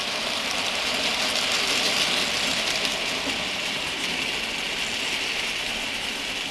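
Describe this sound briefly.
00 gauge model freight train running over the track: small electric motor whirring and wheels rattling on the rails.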